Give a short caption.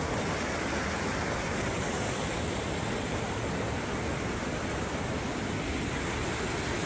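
Creek running: a steady rush of water that holds even throughout.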